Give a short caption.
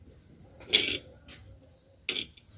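Irregular plastic clicks, taps and knocks from handling an opened electric blanket controller, its plastic case halves and circuit board being moved and set down on a workbench.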